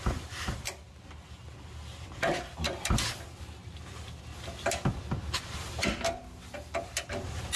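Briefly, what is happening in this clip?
Irregular sharp metallic clicks and knocks of a slotted O2 sensor socket on a long bar straining against a seized upstream oxygen sensor, the socket slipping on the sensor instead of turning it.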